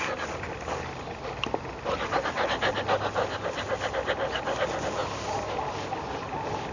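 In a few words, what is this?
dog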